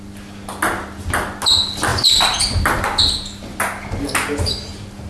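Table tennis ball being hit back and forth in a doubles rally: a run of about ten sharp, ringing clicks of ball on paddle and table, two or so a second.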